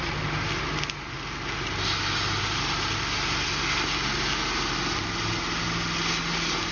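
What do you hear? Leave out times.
Arc welding on a steel frame: the steady crackle and sizzle of the arc, over a steady low engine hum.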